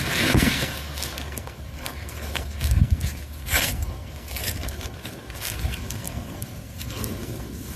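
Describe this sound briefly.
Footsteps and rustling through a cornfield: dry leaves and twigs crunching underfoot and corn leaves brushing past, with irregular knocks and a few dull thumps.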